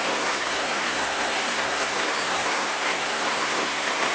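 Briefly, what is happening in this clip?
Rainwater pouring steadily from a PVC downpipe into a mesh-covered concrete tank, splashing onto the water, with rain falling all around.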